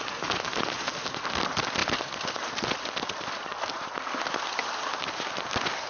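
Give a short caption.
Mountain bike descending through long, dry grass: a dense, continuous crackle of grass swishing against the tyres and frame, with many sharp rattles and knocks from the bike over rough ground.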